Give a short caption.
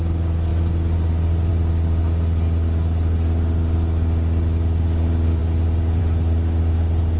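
Cessna 172's piston engine and propeller running steadily with a deep, even drone.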